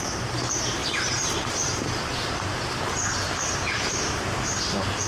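Small birds chirping, a quick, continual run of short high notes with a couple of brief falling calls, over a faint low steady hum.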